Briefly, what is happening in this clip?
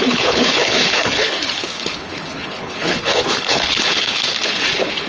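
Handsaw cutting through a walnut branch, two spells of rasping strokes with a pause between them.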